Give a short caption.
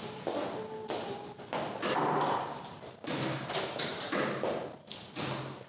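Scattered knocks, taps and thuds of an electrical control panel box being handled, its hinged door swung open and its inside worked on, with people talking in the background.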